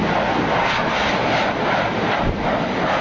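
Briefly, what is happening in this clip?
Dog grooming dryer blowing steadily, a loud even rush of air with a low hum, as it dries a Newfoundland's thick coat.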